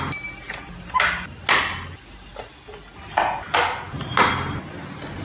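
Doors and hood of a carved wooden model car being worked by hand: about six sharp wooden clacks spread over four and a half seconds, some with a brief ring.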